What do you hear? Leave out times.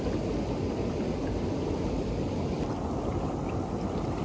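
Stream water rushing steadily, an even unbroken noise.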